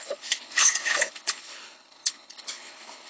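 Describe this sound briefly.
Scattered light clicks, ticks and rustles from gear and a scoped rifle being handled on a shooting rest, irregular and uneven in loudness.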